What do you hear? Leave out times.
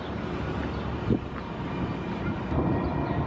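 City street traffic: a steady rumble of vehicles.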